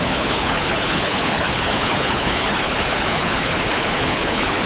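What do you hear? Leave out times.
Steady rush of surf: small waves breaking and washing up a sandy beach.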